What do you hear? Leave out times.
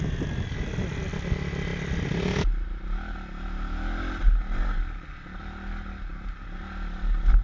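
Single-cylinder four-stroke pit bike engines revving hard, the pitch rising and falling as the throttle and gears change.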